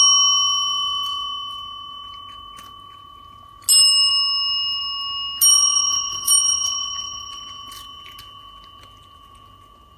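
Chrome service bells on a table struck by a cat's paw: four dings, one at the start, one about four seconds in and two more close together around six seconds. Each dings sharply and then rings on, fading slowly.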